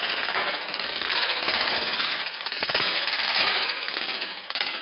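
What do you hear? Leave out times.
Firecrackers going off in rapid succession: a dense crackle of sharp pops that starts suddenly.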